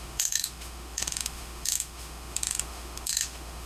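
Vintage Craftsman 3/8" drive 24-tooth ratchet, freshly rebuilt and greased, clicking as its drive is turned by hand. There are five short bursts of rapid pawl clicks, about one every 0.7 s, and the ratchet is working again.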